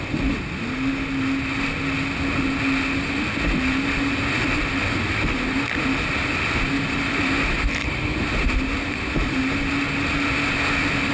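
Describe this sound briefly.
Jet ski engine running at a steady throttle over open water.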